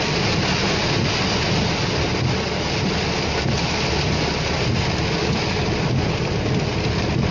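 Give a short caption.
Steady rushing noise inside a car's cabin while driving through heavy rain.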